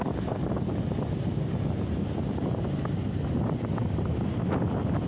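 Strong wind buffeting the microphone in a steady low rumble, over the wash of surf breaking on the beach.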